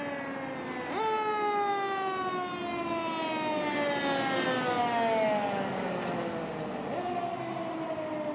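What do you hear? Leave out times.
Fire truck siren sounding on an emergency run.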